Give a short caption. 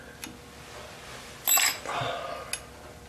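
Light metallic clicks and ticks as clock-gong wire is run through and wound into a coil on a lathe.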